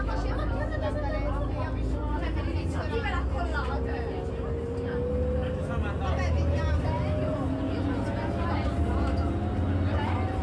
Soundscapes > Urban
On a Bus in Palermo
Palermo Bus, people chatting